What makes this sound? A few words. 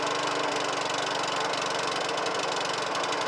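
lawnmower engine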